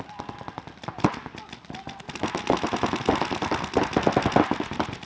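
Paintball markers firing in rapid strings during a match, many shots a second. The shots are sparse at first and pick up from about half a second in, densest through the second half.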